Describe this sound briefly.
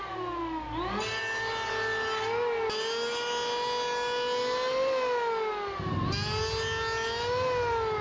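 Powerhouse PHM-1900BX 700-watt electric hand planer, with its dust bag fitted, planing a palo china board in repeated passes. The motor's whine sags in pitch as the blades bite into each pass and jumps back up between passes.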